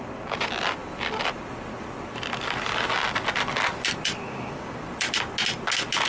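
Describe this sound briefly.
Computer keyboard keys clicking.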